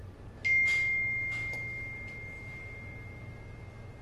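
A single bright phone notification ding, a little over half a second in, that rings on one pure tone and fades slowly over about three seconds. A few faint soft clicks sound around it.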